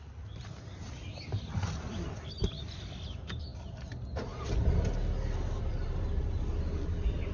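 A Mercedes-Benz C200 coupe's 2.0-litre turbocharged four-cylinder engine is started by push button about four seconds in, catching at once and settling into a steady idle. A few clicks and knocks come before it.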